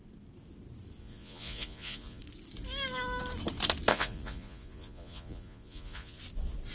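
A cat meows once, briefly, about three seconds in, among scattered short clicks of cats eating.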